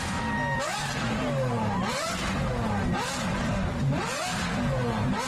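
Lamborghini Aventador SVJ's naturally aspirated V12 being revved while standing, the throttle blipped about once a second so the engine note rises sharply and falls back each time.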